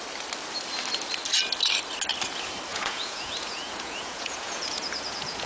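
Songbirds singing in the woods, one giving a quick run of repeated high notes in the second half, over a few sharp clicks and taps from handling things close by, the loudest about a second and a half and three seconds in.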